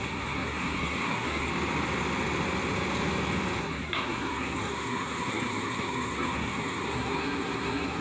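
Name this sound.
truck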